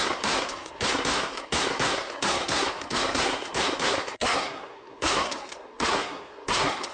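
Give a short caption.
DP-12 12-gauge pump shotgun firing.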